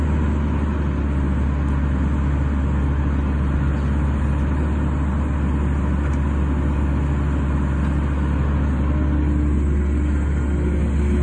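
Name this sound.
excavator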